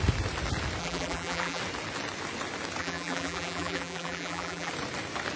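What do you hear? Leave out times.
Steady, even hiss of water.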